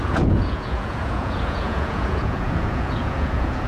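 The front passenger door of a 2012 Toyota Alphard being shut: one solid thud about half a second in.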